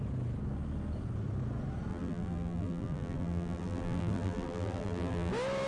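Motorcycle engines running as a crowd of bikes rolls off at low speed, a dense steady rumble. Near the end a vehicle horn sounds once for well under a second, its pitch rising briefly and then held.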